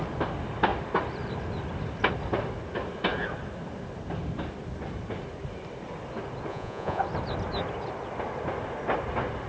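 Two-car first-generation diesel multiple unit running along the branch line: a steady rumble with wheels clicking over rail joints, the clicks coming thick in the first three seconds, thinning out, then picking up again near the end.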